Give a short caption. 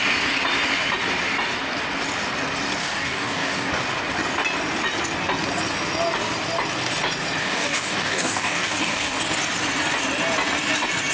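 Vintage passenger carriages rolling past close by, a steady rumble of wheels on rail broken by irregular sharp clicks as the wheels pass over rail joints.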